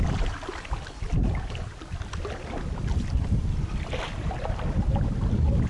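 Wind rumbling on the microphone aboard a small boat crossing a river, with faint water sounds and no engine.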